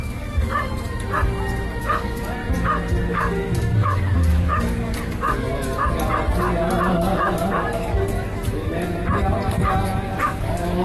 Sound of holiday and leisure tourists and residents, Dog, child, Binaural recordings
Bali District, New Taipei City, Taiwan, 1 July, ~17:00